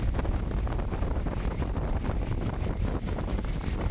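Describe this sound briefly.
Strong wind buffeting a smartphone's microphone on the open deck of a small passenger ferry under way, a steady loud rumble over the boat's running and water noise.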